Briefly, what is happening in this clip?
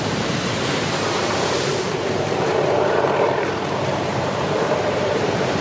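Steady roar of huge breaking ocean waves and whitewater.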